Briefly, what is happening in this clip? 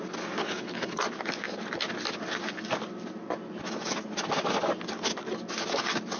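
A cardboard shipping box being opened and foam packing peanuts dug through by hand: irregular scrapes, rustles, and sharp clicks and knocks throughout, over a low steady hum.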